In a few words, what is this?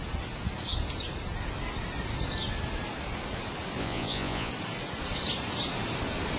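bird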